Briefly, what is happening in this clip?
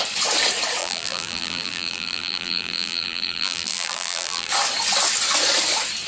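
Water running from an outdoor tap and splashing into a metal bucket while a dog laps at the stream. A steady, high, pulsing insect trill carries on in the background.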